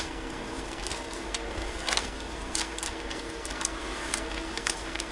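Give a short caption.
Light, scattered clicks and rustling of plastic-bagged memorabilia being handled.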